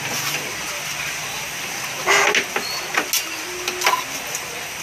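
Handling noises from a horn tweeter pulled out of a speaker cabinet: a short scrape about two seconds in, then a few sharp clicks and knocks as it is held and turned.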